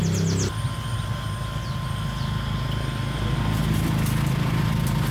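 An engine running steadily, its note changing about half a second in and growing louder in the second half.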